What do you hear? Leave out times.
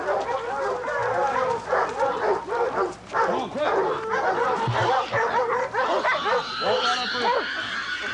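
A pack of hog-hunting dogs barking and baying without a break, many short overlapping barks and yips at a wild boar held at bay in the brush.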